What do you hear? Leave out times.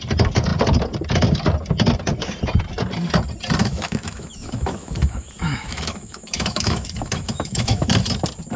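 Pickup truck engine running steadily, heard from inside the cab.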